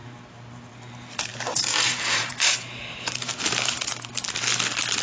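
Plastic packaging bags rustling and crinkling as they are handled, starting about one and a half seconds in, with a run of small clicks and rattles in the second half.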